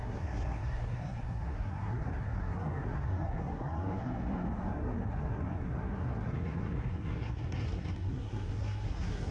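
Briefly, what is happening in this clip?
Car running on a circuit, heard from on board: steady engine drone with road and tyre noise from the wet track.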